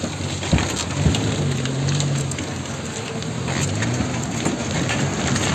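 A 4x4 engine working hard in low gear, its pitch rising and falling, as the tyres churn through deep loose sand and dirt with a steady crunching hiss. Two sharp knocks come about a second in, as the vehicle jolts in the ruts.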